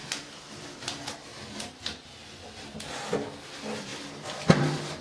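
Blue painter's tape being peeled off a tiled shower wall and bunched up in the hands: an irregular run of short crinkles and ticks.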